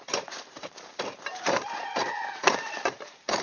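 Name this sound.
knocks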